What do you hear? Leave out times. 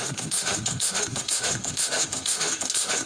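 Old horizontal stationary diesel engine with a heavy flywheel running steadily, its strokes coming as an even, fast clatter.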